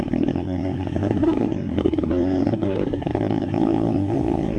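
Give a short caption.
Pit bike's single-cylinder engine running under load, its pitch rising and falling as the throttle opens and closes, with the bike clattering over a rough dirt track.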